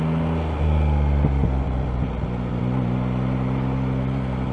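2024 Yamaha MT-09's inline three-cylinder engine running under throttle as the bike is brought up to about 18 mph. It gets louder about a second in, its note breaks up briefly around two seconds in, then it runs steadily.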